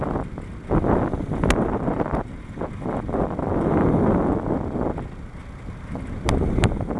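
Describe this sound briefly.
Wind buffeting the microphone of a moving camera: a loud, uneven rumble that swells and fades.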